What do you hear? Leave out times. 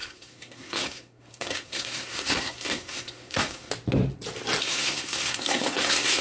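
Plastic Priority Mail mailer crinkling and rustling as it is cut open with a utility knife and handled.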